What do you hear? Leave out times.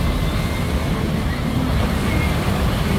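Water rushing and splashing as it pours off the water ride's tubs into the channel, over a steady low rumble.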